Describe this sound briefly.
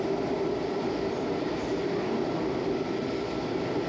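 Washington Metro railcar running along the track, heard from inside the car.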